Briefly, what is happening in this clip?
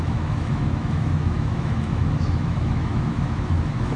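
A steady low rumble with no clear rhythm or pitch.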